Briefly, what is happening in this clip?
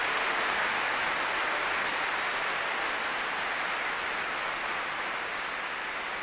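Large concert-hall audience applauding.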